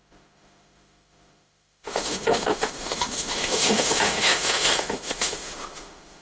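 Hands rummaging through a plastic rubbish bag: a dense crinkling and rattling of plastic and small objects. It starts suddenly a little over one and a half seconds in and fades out about a second before the end.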